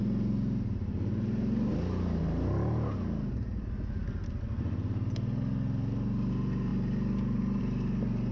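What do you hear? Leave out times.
ATV engine running steadily, heard up close from on board the quad.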